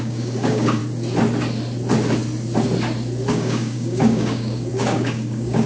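Motorized treadmill running with a steady low hum, under a steady rhythm of footfalls on the belt and deck. A whine rises and falls in pitch with each stride.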